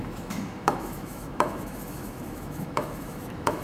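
Chalk writing on a blackboard: about five sharp taps of the chalk, spaced irregularly, over a faint scratching as the letters are drawn.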